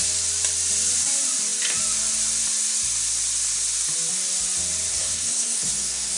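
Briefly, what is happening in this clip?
Ground pork frying in a metal wok: a metal spatula scrapes and clacks against the pan as the meat is stirred, over a sizzle.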